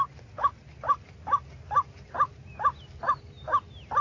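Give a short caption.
White-breasted waterhen call.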